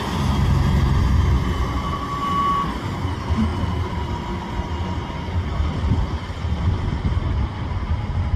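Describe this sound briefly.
City transit bus pulling away from a stop.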